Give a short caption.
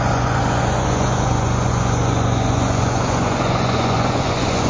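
13-horsepower high-pressure washer engine running steadily under load, with the hiss of its high-pressure water jet spraying against plywood.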